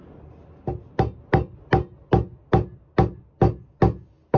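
A hammer driving a small metal wedge into the top of a claw hammer's new wooden handle: about eleven sharp metal-on-metal strikes, roughly two and a half a second, starting about a second in, each with a short ring.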